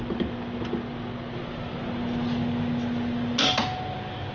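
Victron inverter/charger running with a steady electrical hum, then its transfer switch clicking twice in quick succession about three and a half seconds in. The hum stops at the clicks and a fainter, higher tone carries on: the transfer switch has opened and the unit has dropped its generator input and gone over to inverting.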